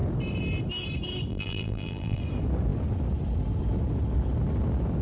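Low steady wind and road rumble of a moving motorbike, with a vehicle horn tooting a quick series of short high blasts from about half a second to two seconds in.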